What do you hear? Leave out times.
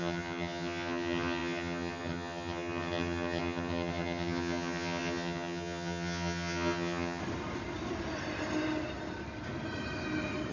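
Double-stack intermodal well cars rolling past, with steady ringing squeal tones from the wheels over the running noise.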